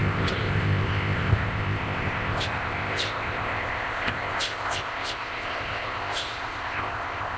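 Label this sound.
truck engine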